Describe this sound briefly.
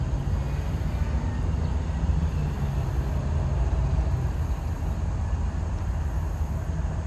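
Steady low rumble of CSX diesel freight locomotives approaching from a distance at the head of a double-stack train.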